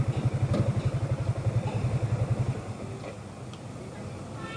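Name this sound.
motorcycle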